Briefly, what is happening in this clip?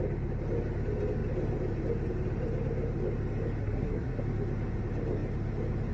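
A narrowboat's diesel engine running steadily under way, a low rumble.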